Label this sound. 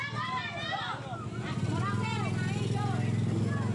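voices, motorcycle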